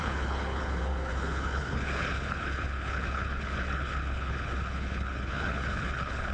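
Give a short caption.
De Havilland Tiger Moth biplane in flight, heard from its open cockpit: a steady engine and propeller drone under heavy wind rush on the microphone.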